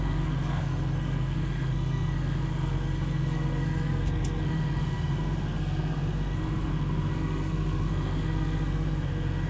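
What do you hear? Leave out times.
Tow truck's engine idling steadily at close range: a constant low drone with steady higher tones over it.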